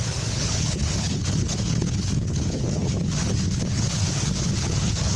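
Wind buffeting the camera microphone: a loud, steady low rumble with a hiss above it.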